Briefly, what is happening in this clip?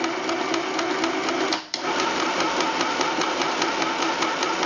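Mini sewing machine running to wind a bobbin, with a steady motor hum and a rapid, even clatter of the needle mechanism, which stays engaged while winding.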